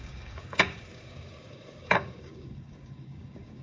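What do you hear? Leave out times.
Chicken in red wine simmering steadily in a stainless steel frying pan on a gas hob.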